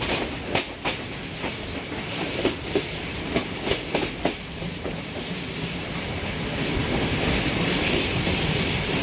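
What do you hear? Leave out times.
Passenger train riding along, heard from an open coach window: steady rolling rumble and rushing air.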